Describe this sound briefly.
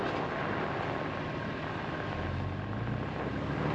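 A vehicle engine running steadily.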